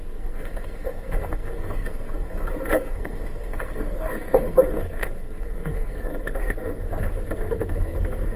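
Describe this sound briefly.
Outboard motor of an inflatable boat running slowly, a steady low rumble, with water sloshing against the hull and a few light knocks.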